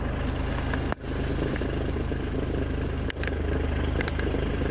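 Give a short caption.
Car engine running steadily.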